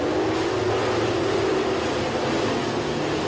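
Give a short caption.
A field of dirt-track modified street stock cars racing around the oval, several engines running hard together with their pitch wavering up and down as the cars pass.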